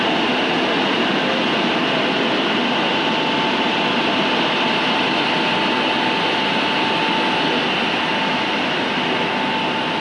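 Steady, loud machine noise of a running high-power longwave broadcast transmitter and its cooling plant, with a faint steady whine coming in a few seconds in.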